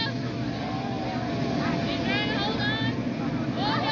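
Mechanical bull's motor running with a steady low rumble as the bull bucks and turns, with short high-pitched voice calls breaking in at the start, a couple of seconds in, and at the end.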